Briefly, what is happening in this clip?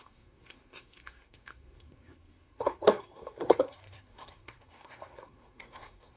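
Hands handling paper cards and small packaging sleeves: rustling and crinkling with light clicks, taps and a few louder knocks.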